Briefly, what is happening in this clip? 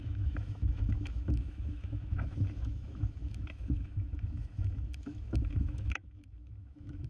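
A sit-on-top kayak being paddled through choppy sea: double-bladed paddle strokes dip and splash, with irregular short knocks and splashes.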